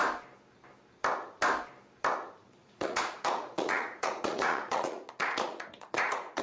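A slow clap: a few single hand claps spaced out, then from about three seconds in more hands join and the clapping quickens into brisk applause from a small group.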